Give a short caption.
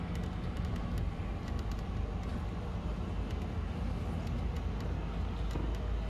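City bus driving along: steady engine hum and road noise, with small rattles and clicks throughout.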